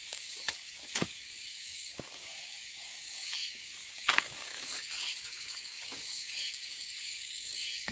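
Steady high-pitched insect buzzing that swells and fades in waves, with a few sharp clicks and snaps scattered through it.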